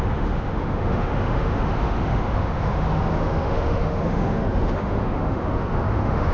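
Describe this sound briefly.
Wind rushing over a GoPro's microphone on a moving bicycle, mixed with street traffic.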